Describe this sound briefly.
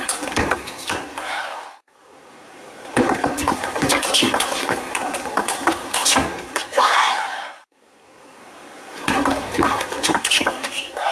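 Table tennis rallies: the ball clicks in quick succession off bats and table over arena crowd noise.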